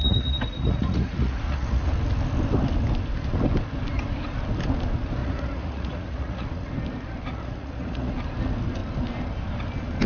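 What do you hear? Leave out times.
Steady wind and road rumble from riding a vintage road bicycle, heard through a handlebar-mounted camera.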